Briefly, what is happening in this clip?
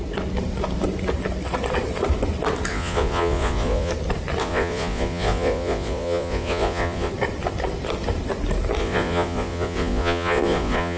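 A person biting and chewing steamed snake: irregular crunching bites and wet chewing clicks.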